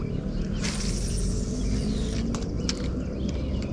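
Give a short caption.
Outdoor ambience on the water: faint birds and insects over a steady low rumble.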